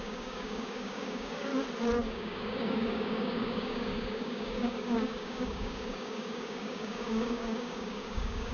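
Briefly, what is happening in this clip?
Honey bee swarm buzzing steadily around a hive box as the bees settle into it, a continuous low hum.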